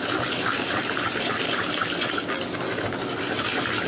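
A hand whisk beating melted butter into lemon zest and cane sugar in a glass bowl: a steady wet swishing, dotted with quick light ticks.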